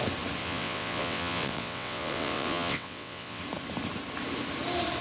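Steady hiss of room tone with a faint constant hum and a few soft clicks; the hiss drops a little about two and a half seconds in.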